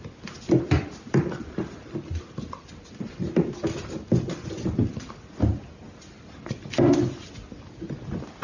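Golden retriever puppy chewing and tugging at a plastic toy: irregular clacks and knocks of plastic against its teeth, mixed with small puppy grunts, and one loud knock about three-quarters of the way through.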